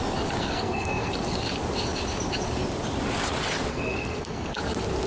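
Light handling of a handmade wooden frame saw: a few sharp clicks in the second half and a soft brush of cloth about halfway through, over quiet woodland background. A short high peep recurs about every three seconds.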